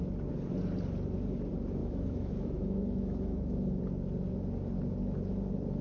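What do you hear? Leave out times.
A boat's engine running steadily under way.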